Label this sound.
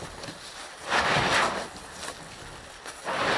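membrane roll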